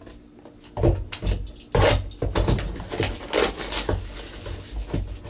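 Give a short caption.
Trading cards in hard plastic holders being handled and set on a desk: scattered light clicks and taps over a faint steady hum.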